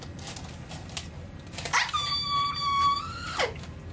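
Gift wrapping paper rustling as a small box is unwrapped, then a woman's high-pitched excited squeal for nearly two seconds, starting about two seconds in, rising at the start and dropping away at the end.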